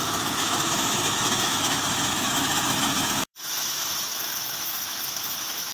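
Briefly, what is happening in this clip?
Fiat 480 diesel tractor engine running steadily while driving a wheat reaper through standing wheat.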